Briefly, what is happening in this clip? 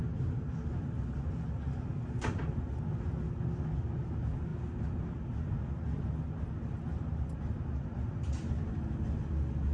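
LVS-86K (71-86K) tram running along the track, heard from inside the car.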